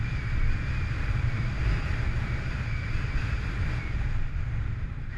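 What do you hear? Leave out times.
Wind rushing over an action camera's microphone during a ski run, with the skis hissing and scraping on groomed snow.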